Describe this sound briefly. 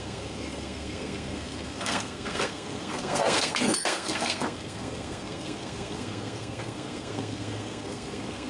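Stacked microwave-oven transformers humming steadily as they drive about 2 kV into an LG plasma display panel.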